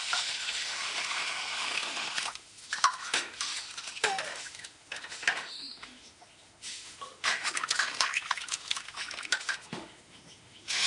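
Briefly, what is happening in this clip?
Water splashing and sloshing in a steel bowl as raw fish pieces are washed by hand, with knocks against the metal.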